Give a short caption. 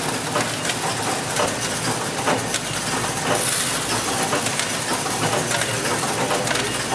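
High-speed automated vision inspection machine running.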